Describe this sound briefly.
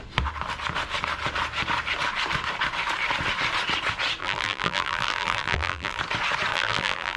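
Seasoned raw fish steaks sliding and tumbling against the sides of a plastic bowl as it is shaken to coat them: a rapid, continuous rubbing scrape.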